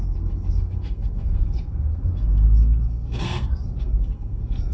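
City bus under way, heard from inside: a steady low rumble from the engine and road, with small rattles and ticks from the bodywork, and a short hiss about three and a half seconds in.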